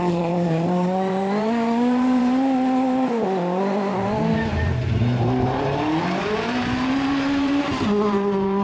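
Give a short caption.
Rally cars driven hard on a loose gravel stage, engines revving up and dropping back again and again through the gears.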